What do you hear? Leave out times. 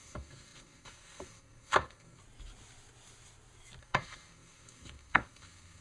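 Wooden rolling pin knocking and bumping on a pastry board while a stuffed roti is rolled out: several sharp knocks at irregular intervals.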